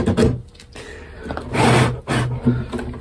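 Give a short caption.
Sandpaper swiped through the joint between the neck heel and body of a 1951 Kay K10 acoustic guitar during a neck reset.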